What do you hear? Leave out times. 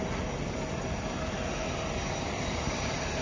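Airport apron machinery noise.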